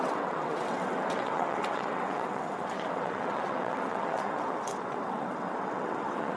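Steady outdoor background noise of road traffic, with several light clicks and taps scattered through it.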